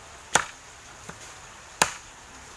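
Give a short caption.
Bolo (machete) chopping dry branches into firewood.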